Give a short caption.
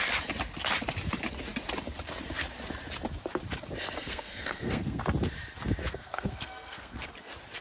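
Footsteps and sheep hooves on grass as a person walks close behind a few Zwartbles ram lambs trotting ahead.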